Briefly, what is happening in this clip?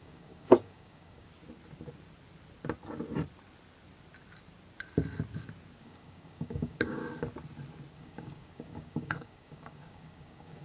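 Metal teaspoon stirring a drink in a small mug, with irregular clinks and scrapes against the mug's sides and rim.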